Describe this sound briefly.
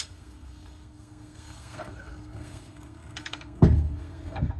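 Irregular heavy clunks and knocks from a trailer axle being shifted and worked on a floor jack under the camper.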